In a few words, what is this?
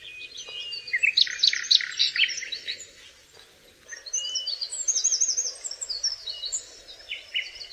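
songbird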